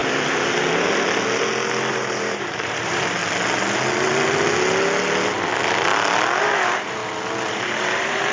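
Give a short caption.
Several demolition derby trucks' engines revving hard, their pitch climbing and falling again and again as they push and ram. The sound jumps abruptly several times.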